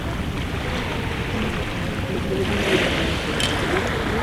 Dun Laoghaire, Co. Dublin, Ireland - Dun Laoghaire
Recorded on the pier in Dun Laoghaire. Fisherman, kids and a beautiful late afternoon